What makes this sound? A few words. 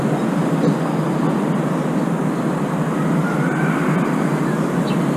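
background noise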